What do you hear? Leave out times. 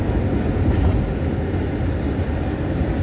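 Amtrak passenger coach running at speed, heard from inside.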